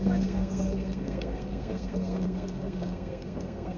Maastricht, Pays-Bas - Sint-Servaas bridge
A long quiet walk on the Sint-Servaas bridge. At the beginning, I'm walking along the hundred bikes. After, as three barges are passing on the Maas river, the bridge is elevating. Bikes must drive on a narrow metallic footbridge. Boats passes, two are producing big engine noise, it's the third time I spot the Puccini from Remich, Luxemburg. When the bridge descends back, the barrier produces a specific sound to Maastricht.